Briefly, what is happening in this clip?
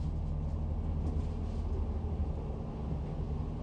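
Steady low rumble of a train running, with a few faint ticks now and then.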